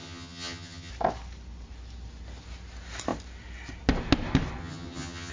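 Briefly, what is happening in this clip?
Light clicks and knocks from handling a plastic soap mold and utensils, over a steady low hum.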